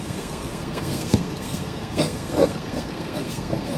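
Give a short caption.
Fine nib of a Namiki Nippon Art fountain pen scratching faintly across Rhodia paper as cursive script is written, in short irregular strokes with a few sharper scratches among them.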